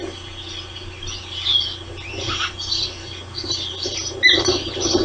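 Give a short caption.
Osprey chicks peeping in many short high chirps while being fed.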